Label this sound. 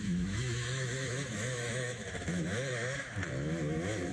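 dirt bike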